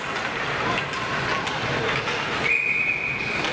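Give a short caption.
Ice hockey play in a rink: sharp clacks of sticks and puck against a steady noisy din.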